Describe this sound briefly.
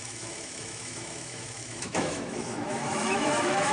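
LeBlond engine lathe: a low steady hum.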